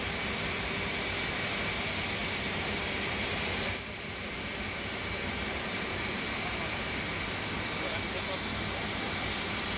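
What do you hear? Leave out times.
Steady whining roar of a parked jet airliner's engines running, with a constant high whine over the rumble.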